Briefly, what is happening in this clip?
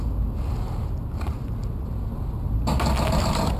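Airsoft guns firing.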